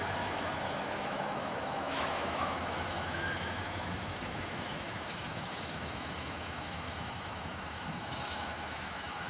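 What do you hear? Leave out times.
Insects chirping in a steady, high-pitched drone.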